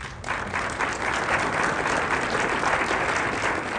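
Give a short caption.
Audience applauding.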